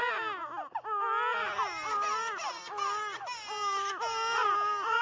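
Newborn baby crying in a run of short, high wails, each rising and falling in pitch, about one or two a second.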